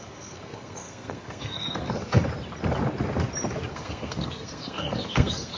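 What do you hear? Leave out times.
Birds chirping over outdoor background noise.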